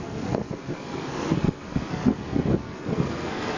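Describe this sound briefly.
Rushing, foaming stream water pouring through a narrow stone-walled channel, under heavy wind buffeting on the microphone.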